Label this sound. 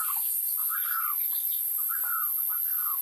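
puppy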